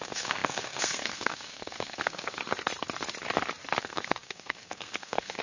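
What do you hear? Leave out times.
Heavy rain falling on a tent in a dense, steady patter, with onions sizzling in hot oil in a pan.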